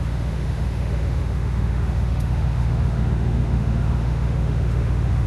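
Mercedes-AMG GLE 63 S twin-turbo V8 idling while parked: a steady low rumble with no revving.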